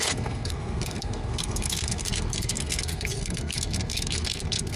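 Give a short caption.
Crinkling, crackling and clicking of a Disney Doorables toy multi-pack being opened by hand, small plastic figures knocking inside.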